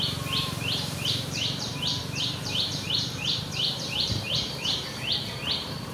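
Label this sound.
animal call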